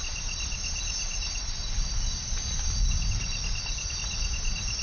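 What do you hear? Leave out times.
Rainforest insect chorus.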